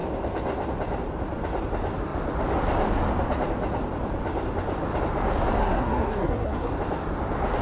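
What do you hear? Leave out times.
Passing train running steadily, its wheels clattering over rail joints.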